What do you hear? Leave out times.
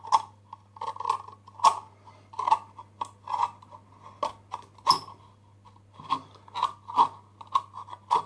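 Scissors cutting around the wall of a ribbed tin can.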